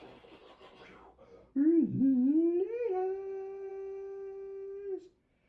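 A man's voice making a long vocal howl: it wavers and rises for about a second, then holds one steady note for about two seconds before cutting off. Before it there is a faint hissing rustle.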